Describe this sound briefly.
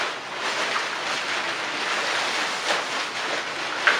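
Thin nylon fabric of an uninflated inflatable T-rex costume rustling and crinkling as it is pulled on and wrestled into place. A few sharper crinkles stand out.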